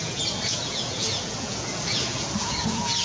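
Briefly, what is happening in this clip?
Rufous treepie calling to attract a mate: a string of short, sharp high notes.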